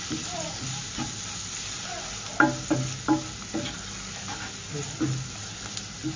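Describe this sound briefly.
Sliced onions and ground spices frying in hot oil in a pot.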